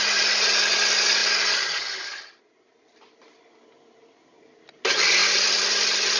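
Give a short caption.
Electric food grinder motor whirring as it coarsely grinds soaked rice, in two runs.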